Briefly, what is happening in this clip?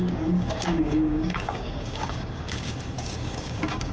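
Scattered clicks and light knocks as a car stereo head unit's metal chassis and plastic front panel are handled and fitted together.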